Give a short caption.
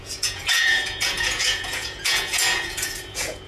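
Metal gate and slide-bolt latch clinking and rattling as a dog paws and noses at it, working the bolt open. Irregular knocks and rattles, with a few louder clatters.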